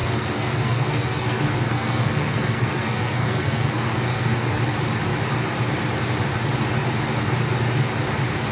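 Steady low mechanical hum with an even hiss and no breaks, the running noise of aquarium equipment such as pumps and filters.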